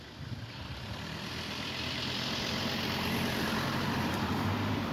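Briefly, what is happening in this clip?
A car driving through a vaulted stone gate passage.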